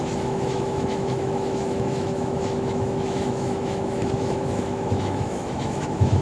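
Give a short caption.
Whiteboard eraser rubbed across the board in repeated strokes, wiping off marker writing, over a steady low hum.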